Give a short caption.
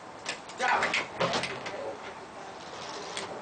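Background chatter of several people, with occasional knocks and clatter of equipment being handled.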